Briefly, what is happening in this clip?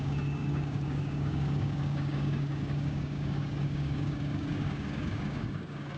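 New Holland combine harvester running steadily as it harvests, a loud deep engine hum with a thin high whine over it for much of the time.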